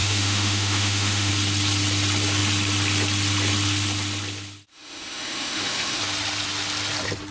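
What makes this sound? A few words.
water gushing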